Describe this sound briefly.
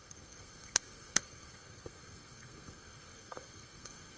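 Open wood cooking fire.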